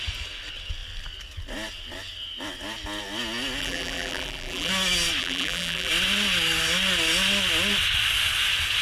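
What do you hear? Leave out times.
Two-stroke 149cc Suzuki RM motocross bike engine revving hard and rising and falling in pitch as the rider works the throttle through the gears, cutting back several times between runs. Wind rushes over the helmet-mounted camera, with low rumble and knocks from the bike crossing the rutted ground.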